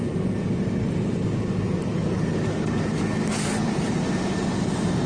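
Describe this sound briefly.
Skid-steer loader's diesel engine running steadily, a constant low drone and hum heard close to the open engine bay.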